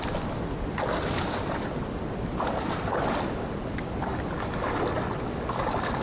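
Footsteps wading through shallow marsh water, a soft slosh and splash with each step every second or two.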